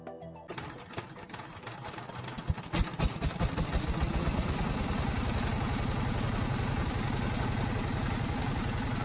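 SIFANG S195 single-cylinder diesel engine on a power tiller, freshly fitted with a new cylinder liner, piston and rings, running. The beat is uneven at first and settles into a steady, rapid chugging from about three seconds in.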